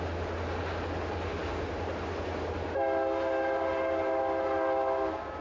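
A train's air horn sounds one long blast of several steady tones together, starting about halfway through and cutting off about two and a half seconds later, over a steady rumbling noise.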